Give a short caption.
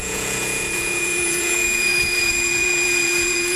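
Outboard motor running steadily.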